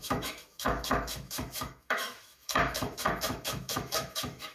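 Chef's knife rapidly slicing onion into thin julienne on a plastic cutting board: quick, even knocks of the blade on the board, about five a second, with a short break about two seconds in.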